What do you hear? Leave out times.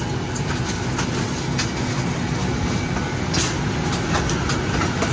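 Cabin noise of a Boeing 737 MAX 8 taxiing: a steady rumble with a low engine hum from its CFM LEAP-1B engines.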